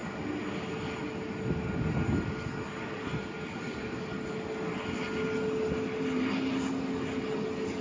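Jet engines of an Airbus A320neo airliner running as it rolls along the runway: a steady jet noise with a held whine, a second lower whine joining about two-thirds of the way through as the sound grows slightly louder.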